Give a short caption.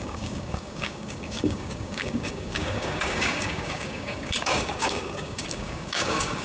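Footsteps of someone walking on asphalt.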